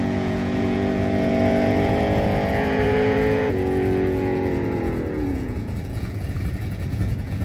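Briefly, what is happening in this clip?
Carbureted Chevy 350 small-block V8 with a big cam.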